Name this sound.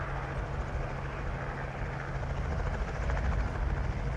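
jet aircraft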